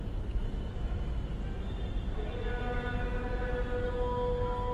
Soundscapes > Urban
Inde voiture et chant 2
In Jaipur, India,9PM 08/08/2016 Cars klaxons and a man sing